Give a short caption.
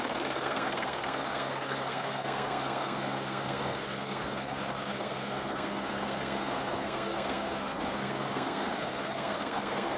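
Firefighting helicopter with a slung water bucket hovering low overhead, rotors and turbine running loud and steady with a high whine above the rotor beat, while it fills its bucket from the river.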